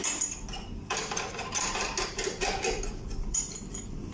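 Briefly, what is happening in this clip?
Lamp module of a Pentax EPK-i7010 video processor being slotted and seated back into its housing by hand: a run of small clicks, taps and rattles.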